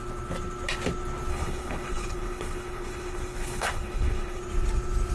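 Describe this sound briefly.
Scattered sharp clicks and light knocks from handling tools on a circuit board.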